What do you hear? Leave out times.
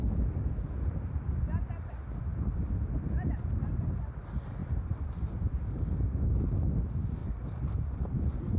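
Wind buffeting the camera microphone, a steady low rumble that swells and eases in gusts.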